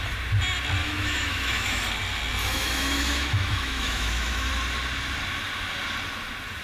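Wind rumbling on a bike-mounted camera's microphone, with the hiss of tyres on asphalt and cars passing close alongside.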